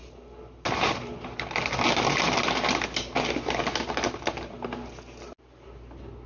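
Plastic pouch of roasted seaweed flakes crinkling and crackling as it is handled and shaken out, starting about a second in and cutting off suddenly near the end.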